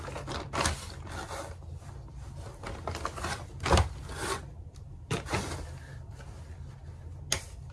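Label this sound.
plastic bag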